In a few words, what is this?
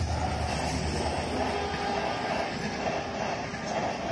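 passenger train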